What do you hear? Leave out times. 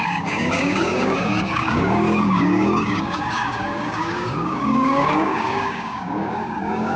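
Cars spinning donuts on asphalt, engines revving up and down over and over with tyres skidding and squealing.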